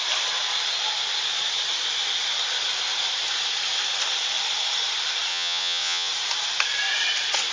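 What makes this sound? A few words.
ambience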